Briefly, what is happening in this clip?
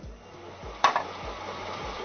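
About nine quick, evenly spaced clicks.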